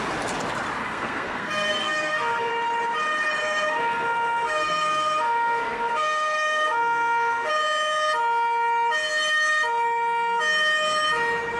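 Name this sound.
fire engine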